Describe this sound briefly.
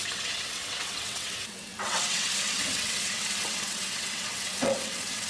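Food frying in oil in a pan: a continuous sizzle that turns louder or quieter abruptly several times, with a utensil stirring and scraping against the pan in a few short clicks. A faint steady low hum runs underneath.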